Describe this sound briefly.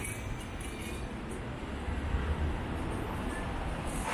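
Steady low rumble of city road traffic, cars and buses passing on a busy street.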